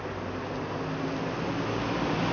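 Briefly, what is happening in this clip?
Three Class 37 diesel locomotives with English Electric V12 engines approaching under power with a loaded coal train, their engine noise building steadily.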